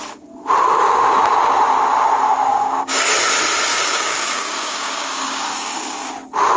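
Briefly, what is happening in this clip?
Deep, forceful Wim Hof method breathing, loud and close.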